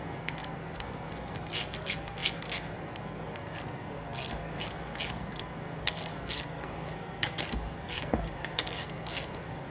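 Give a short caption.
Hand ratchet wrench clicking in short runs of quick clicks with pauses between, as bolts draw a compressor's shaft-seal clamping plate down.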